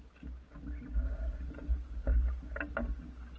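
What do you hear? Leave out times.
Small wooden sailing dinghy under way: wind gusting on the microphone over water noise along the hull, with scattered sharp knocks and clicks from the boat and its rigging.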